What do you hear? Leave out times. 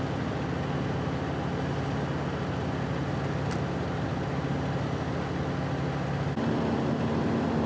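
Idling vehicle engines: a steady hum with a held low tone.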